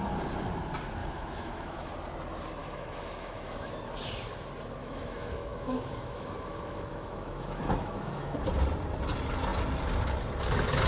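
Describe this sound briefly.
Automated side-loading garbage truck with a McNeilus body running, its diesel engine and hydraulic lifting arm working as curbside carts are picked up and emptied.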